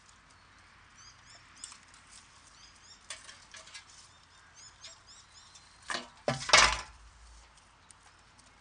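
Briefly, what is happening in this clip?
Dogs eating from metal bowls, with scattered clinks and knocks of metal on metal, and a bird chirping a short call over and over.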